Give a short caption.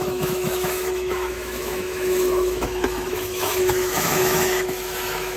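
Vacuum cleaner running with a steady whine and rush of air, its hose nozzle sucking along a car's bare floor pan. The sound swells and eases several times as the nozzle is worked into the corners.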